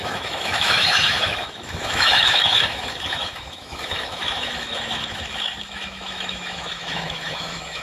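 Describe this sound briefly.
BMW S1000XR's inline-four engine pulling away through the gears, its pitch climbing and dropping back at each of several upshifts.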